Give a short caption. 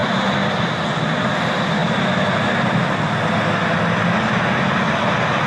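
Steady city street traffic noise, with a low engine hum running underneath.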